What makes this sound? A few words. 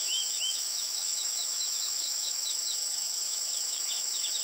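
insects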